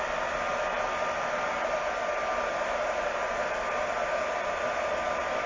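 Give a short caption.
Handheld hair dryer running steadily: a constant rushing blow of air with a faint steady whine.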